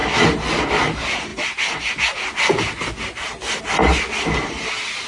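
Soft microfiber cloth rubbing back and forth over a wooden cutting board in quick strokes, buffing excess spoon butter (wood conditioner) off the surface. There is a single knock about three and a half seconds in, and the rubbing fades out near the end.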